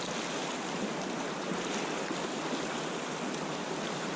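Fast river water rushing steadily over a rocky, shallow riffle.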